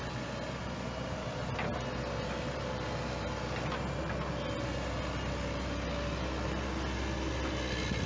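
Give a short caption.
A 1999 Case 9020B excavator's four-cylinder turbo diesel engine running steadily, with a faint high whine that wavers and occasional knocks.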